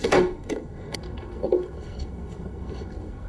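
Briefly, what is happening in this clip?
Headlight trim bezel being pressed into place over a Jeep Cherokee XJ headlamp by hand: a few short, sharp clicks and taps.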